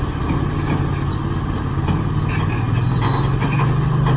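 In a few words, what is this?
tow truck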